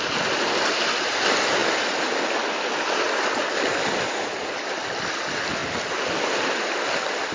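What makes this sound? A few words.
ocean waves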